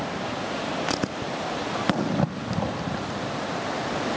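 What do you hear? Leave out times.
Fireworks fired as fans of gold comets: about half a dozen sharp cracks at uneven intervals over a continuous rushing hiss.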